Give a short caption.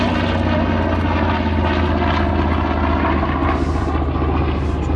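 Grumman TBM-3R Avenger's Wright R-2600 twin-row radial piston engine and propeller running steadily in a low fly-by, the pitch sliding slowly lower as the aircraft passes.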